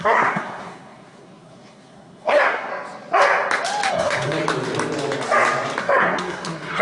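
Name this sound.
dog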